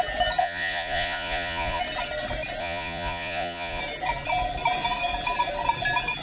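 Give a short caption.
Several large cowbells on the collars of cows walking past, clanking and ringing unevenly and overlapping without a break.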